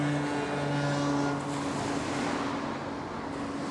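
A motor vehicle's engine humming steadily and fading out about halfway through, over the wash of small waves on a pebble beach.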